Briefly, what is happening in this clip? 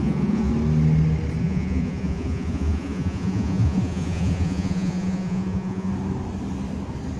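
Street traffic at a road crossing.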